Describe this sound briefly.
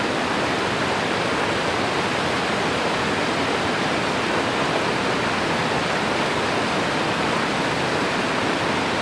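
Fast mountain river rushing over rocks in a steady, loud wash of white water.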